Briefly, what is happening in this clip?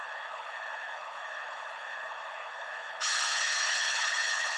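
1959 London Underground tube stock sounds played by a model train's DCC sound decoder through its small speaker: a steady hum at standstill.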